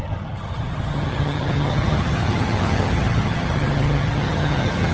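Class 150 Sprinter diesel multiple unit's underfloor diesel engines powering up as the train starts to pull away, a low steady drone that swells about a second in and stays loud.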